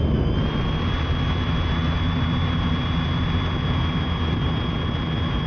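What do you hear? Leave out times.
Multirotor drone's electric motors and propellers running steadily in flight, heard from the drone's own onboard camera: a steady high whine over a dense low rush.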